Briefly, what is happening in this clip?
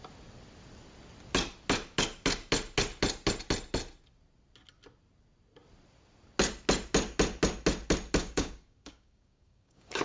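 Hammer tapping a punch to peen the plunger tube tight into an Essex 1911 pistol frame held in a vise.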